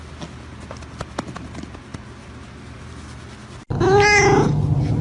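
A few faint soft clicks, then about four seconds in a tabby-and-white cat gives a single meow that rises and then falls in pitch, followed by a steady low hum.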